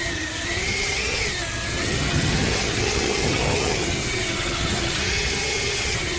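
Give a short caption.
Small FPV quadcopter's brushless motors and propellers whining close to an onboard camera, the pitch rising and falling with the throttle as it descends.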